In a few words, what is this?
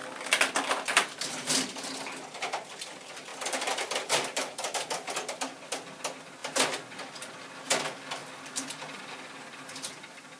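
fruit machine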